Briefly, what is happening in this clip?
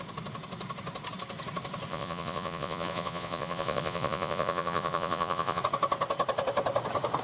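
A 10¼-inch gauge miniature railway train approaching and coming past, growing steadily louder.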